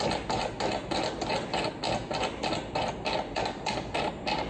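Quick run of small metallic clicks, about four or five a second, as the knob on a VISM pistol rear sight tool is turned by hand.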